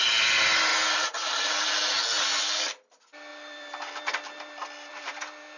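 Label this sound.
angle grinder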